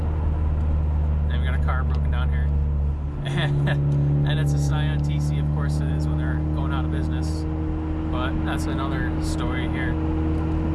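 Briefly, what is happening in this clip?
Ford Focus ST's turbocharged four-cylinder engine droning steadily, heard from inside the moving car's cabin.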